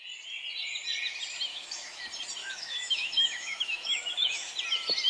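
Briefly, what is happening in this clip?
A dense chorus of many small birds chirping and trilling together.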